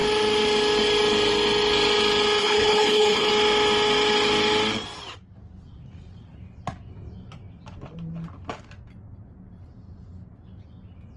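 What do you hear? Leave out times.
Cordless hammer drill boring into cement, running at a steady high whine.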